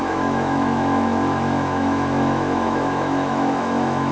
neoscenes: Artspace, TradeAir
TradeAir installation opening by JAMES CHARLTON